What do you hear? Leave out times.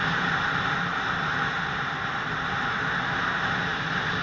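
Snowmobile running along a packed snow trail, its engine and track making a steady loud noise.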